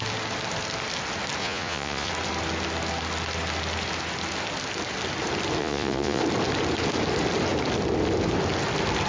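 Steady rain falling, with a rumble of thunder building about five and a half seconds in and swelling twice.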